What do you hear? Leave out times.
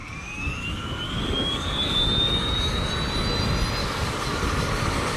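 Single-engine turboprop engine of a turbine-converted Lancair Legacy being started: a high turbine whine rises in pitch as the engine spools up and the propeller starts turning.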